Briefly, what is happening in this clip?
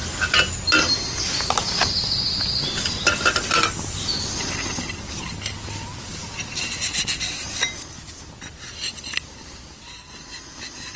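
Scattered clinks, taps and scrapes of metal camp cookware being handled at a Trangia alcohol stove, including a matchbox and eggs set into a metal kettle of water.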